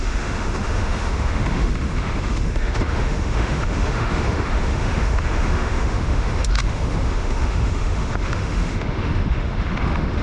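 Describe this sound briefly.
Wind buffeting a GoPro 9 action camera's microphone during a fast mountain-bike descent, over a steady rush of tyres rolling on a loose gravel trail and the bike rattling.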